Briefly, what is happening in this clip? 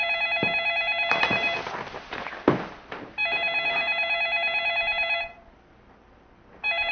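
Telephone ringing with a trilling ring.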